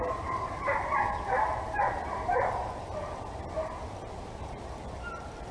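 Hunting hounds baying, a quick run of several calls between about a half and two and a half seconds in.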